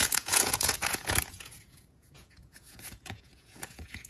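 Foil wrapper of a Magic: The Gathering booster pack being torn open and crinkled for about the first second and a half, then faint rustling as the cards are handled.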